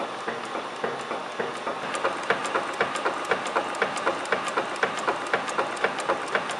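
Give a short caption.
V&O Super 25-ton punch press running.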